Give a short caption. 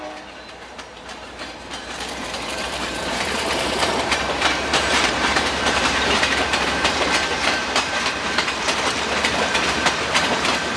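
Diesel passenger locomotive's multi-note air horn sounding.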